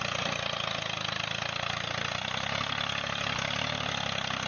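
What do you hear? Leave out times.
A tractor's diesel engine running steadily at idle, with a low, even chug.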